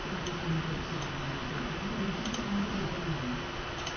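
Computer mouse button clicking: single clicks about half a second and a second in, then two quick double clicks, about two and a half and four seconds in.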